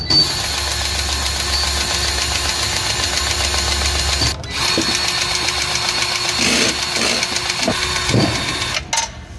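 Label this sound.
grease gun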